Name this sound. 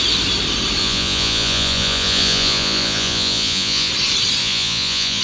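bird flock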